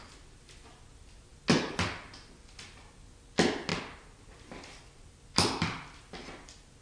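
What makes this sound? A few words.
tap shoes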